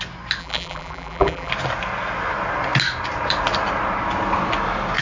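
A small plastic corner rounder punch being worked on a paper card to round its corner: several sharp clicks and snaps with light handling rustle, one of the loudest shortly before the end.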